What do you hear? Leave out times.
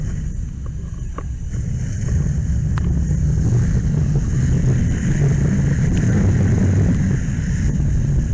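Loud, steady rumble of large fires burning on mock rail cars while hose streams spray onto them, picked up close by a helmet-mounted camera.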